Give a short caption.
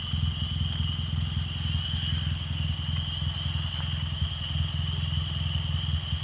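A steady low, engine-like hum, with a thin, steady high-pitched drone above it.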